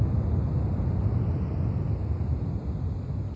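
A low, steady rumbling noise that starts to fade near the end.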